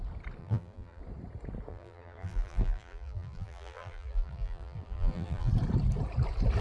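Wind buffeting the microphone: a low, uneven rumble that grows louder over the last couple of seconds, with a few faint sharp ticks.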